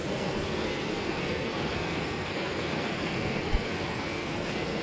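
Steady rush of river water flowing over rocks. A single brief low thump comes a little over halfway through.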